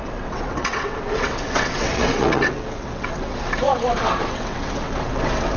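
A porterhouse steak fresh from the broiler sizzling on a hot metal platter, with a few sharp clinks of steel tongs against the plate and rack.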